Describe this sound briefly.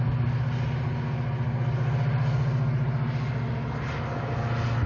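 Diesel locomotive hauling a freight train.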